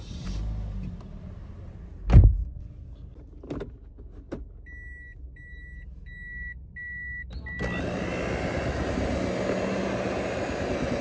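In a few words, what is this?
hand mixer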